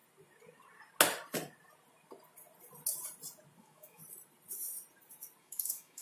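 A sharp tap and a second click from a metal spatula on foil about a second in, then aluminium foil crinkling in several short bursts as it is handled.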